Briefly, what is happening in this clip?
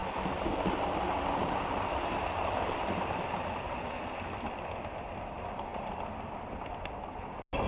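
Model trains running on a layout track: a steady rolling rumble of motor and wheels.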